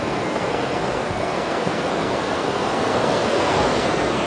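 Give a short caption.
Surf washing onto a sandy beach.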